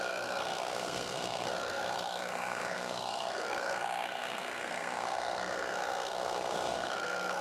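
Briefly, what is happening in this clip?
Battery-powered handheld tea harvesting machine running, its toothed cutter clipping tea shoots with a steady buzz.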